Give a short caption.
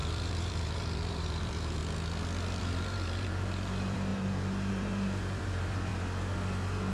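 Can-Am ATV engine running steadily under load as it drives through shallow floodwater, with water splashing and spraying around the wheels.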